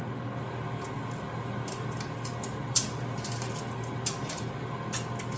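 Light crackling and clicking of eggshell being peeled by hand from a hard-boiled egg, over the steady hum of a running air fryer.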